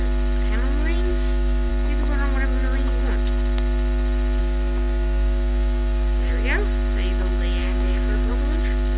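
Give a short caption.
Loud, steady electrical mains hum with many overtones.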